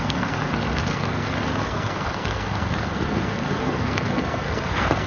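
Heavy rain falling steadily, an even hiss, with a few sharp clicks near the end.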